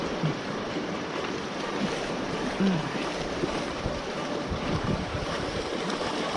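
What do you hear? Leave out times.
Fast-running creek water, high and turbulent, making a steady rushing noise, with wind gusting on the microphone.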